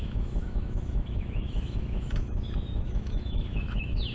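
Wild birds chirping and calling over a fast, even low thumping, about four beats a second.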